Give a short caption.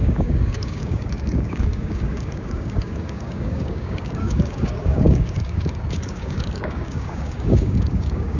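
Wind buffeting the phone's microphone as a low, uneven rumble, over the sound of city street traffic.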